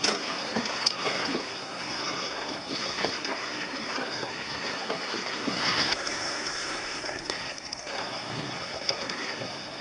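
Water rushing and splashing along the hull of a small sailing dinghy under way, with wind buffeting the microphone; a steady hiss with scattered small knocks.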